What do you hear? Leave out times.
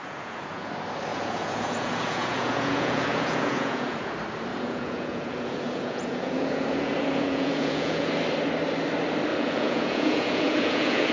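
Kenworth K104B road-train prime mover hauling a locomotive on its trailer, approaching with a steady engine drone that grows louder throughout.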